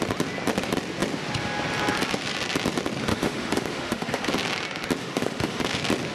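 Fireworks display heard at close range: many aerial shells bursting in rapid succession, a dense, unbroken barrage of bangs and crackling.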